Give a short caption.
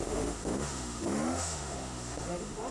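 Scorpa trials motorcycle engine being blipped again and again as the bike is ridden slowly over rocky, muddy ground, the revs rising and falling in short bursts.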